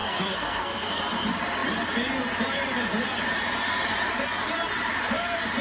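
Football broadcast audio playing faintly in the room: a commentator talking over steady stadium crowd noise.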